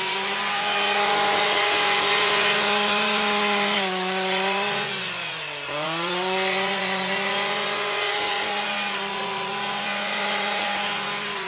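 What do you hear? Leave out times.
Husqvarna 545RX two-stroke brushcutter running at high revs as its blade cuts through thick giant hogweed stalks. The engine bogs down under load and revs back up several times.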